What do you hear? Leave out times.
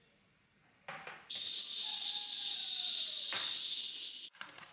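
Stainless steel stovetop kettle whistling at the boil: a loud, steady, high whistle over a hiss of steam.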